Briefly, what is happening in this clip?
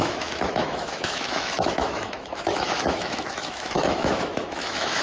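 Fireworks and firecrackers going off in a rapid string.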